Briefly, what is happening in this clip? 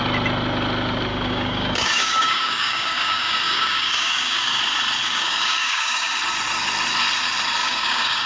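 Steady scraping of a T-25 tractor's warped valve cover being rubbed by hand on an abrasive stone, to flatten the sealing edge that let oil leak past the gasket.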